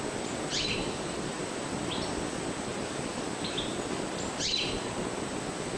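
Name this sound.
goldfinch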